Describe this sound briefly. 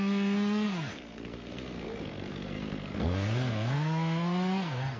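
Chainsaw running hard in a pin oak limb, its engine pitch sagging and recovering as it cuts.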